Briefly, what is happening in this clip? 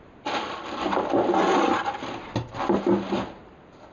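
Packaging rustling and rubbing as studio speakers are unpacked from their cardboard box.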